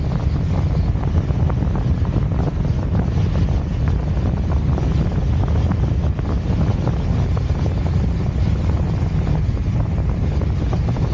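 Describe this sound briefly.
Steady wind noise from the airflow of a fast speedflying glide buffeting the camera's microphone, mostly a low rumble.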